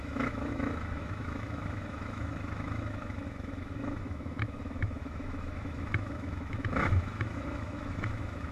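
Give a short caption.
Off-road dirt bike engine running steadily at trail pace, with scattered sharp knocks and rattles as the bike jolts over the rough dirt trail.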